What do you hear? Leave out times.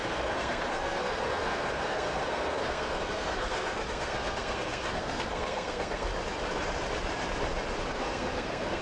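Union Pacific frac sand freight train rolling past.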